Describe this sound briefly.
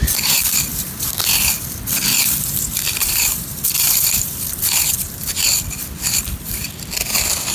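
Screwdriver digging and scraping into dry, gravelly soil to pry out weed roots.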